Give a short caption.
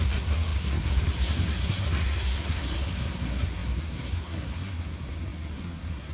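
Loaded tank cars of a freight train rolling past: a steady low rumble with wheels clicking over rail joints.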